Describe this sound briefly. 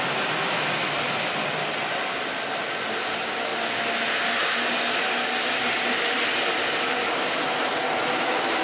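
Kintetsu local electric train rolling steadily past the platform on its way into the turnback siding: a continuous rumble of wheels on rail with faint humming tones.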